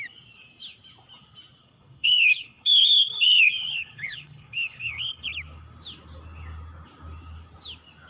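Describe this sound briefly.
Oriental magpie-robin singing.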